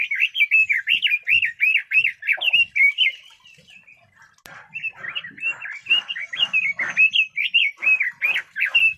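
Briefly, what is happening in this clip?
Red-billed leiothrix singing.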